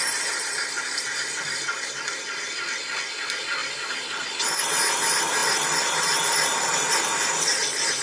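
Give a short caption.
Sieg SX2P mini mill spindle running at 200 RPM with a steady motor whine.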